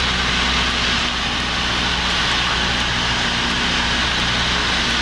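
Cessna 172P's four-cylinder Lycoming engine and propeller droning steadily in flight, heard inside the cabin with a steady hiss of air noise over it.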